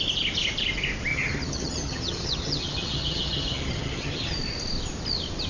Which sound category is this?
Soundscapes > Nature